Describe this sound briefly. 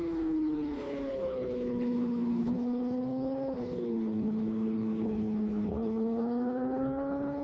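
2008 Yamaha R6 inline-four on an Akrapovic full race exhaust, heard close to the exhaust can while riding hard: the revs climb and fall again and again, with sudden drops at gear changes and slower falls when rolling off the throttle.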